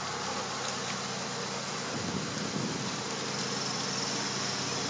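Honey bee colony buzzing steadily around an open hive, many bees flying and crawling over the lifted frame and boxes.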